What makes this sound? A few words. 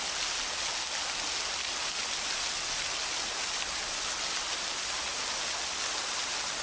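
rain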